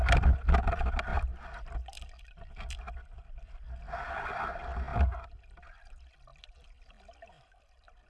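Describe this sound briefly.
Muffled water noise picked up by an underwater camera as the diver moves.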